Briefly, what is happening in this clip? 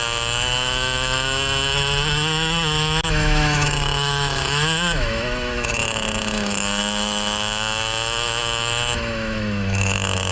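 Racing kart engine heard from on board at full race pace, its pitch climbing steadily along each straight and falling sharply under braking for the corners, several times over. A high rasp over the engine note drops out each time the throttle is lifted.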